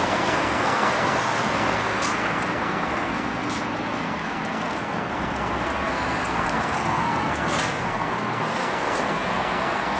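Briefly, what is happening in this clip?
Steady road traffic noise.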